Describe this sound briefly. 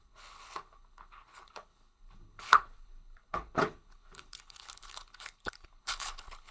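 Foil trading-card pack wrappers crinkling and tearing as packs are handled and ripped open.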